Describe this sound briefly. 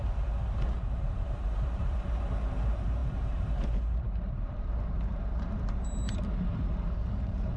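Wind buffeting the microphone of a road bike's action camera while riding along, a steady heavy rumble.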